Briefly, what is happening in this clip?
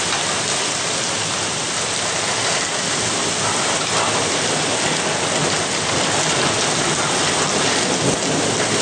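Steady thunderstorm rain falling on a lawn, pavement and a wet street.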